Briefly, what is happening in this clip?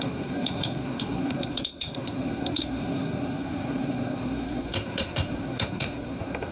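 Spatula stirring pork and squash in a stainless-steel pan, with scattered clinks and scrapes of utensil and glass lid against the pan, in small clusters, over a steady low hum.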